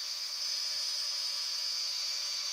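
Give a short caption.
CNC router spindle running at high speed while its bit engraves a plastic sign plate, a loud, steady high-pitched whine.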